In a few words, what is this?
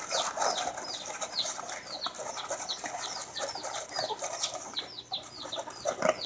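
bird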